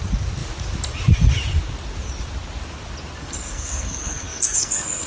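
Several short, high-pitched whistled calls, some gliding up and down, in the last two seconds over faint outdoor background, with a soft knock about a second in.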